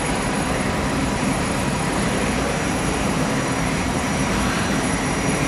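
Steady machinery noise, a constant hum and hiss with a few faint steady tones. It does not change as the robot arm moves down and touches the banana.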